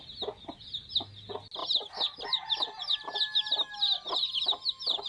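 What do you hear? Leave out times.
A brood of chicks peeping fast and without pause.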